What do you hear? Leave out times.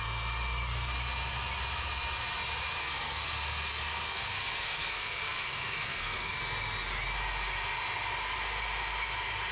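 Remote-control excavator's electric drive motors and gearing whining steadily as it crawls along towing a line of toy trucks.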